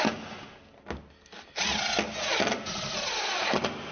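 Cordless AEG impact driver driving screws through a plastic inspection port's rim into a boat floor. It runs in two bursts: the first stops about a quarter second in, and the second runs for about two seconds from just under two seconds in.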